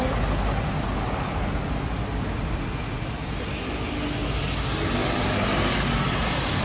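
Street ambience: a steady hum of road traffic.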